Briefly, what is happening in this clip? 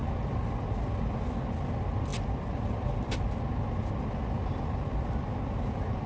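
Paint spray booth air handling running, a steady low rushing noise, with a few short clicks scattered over it.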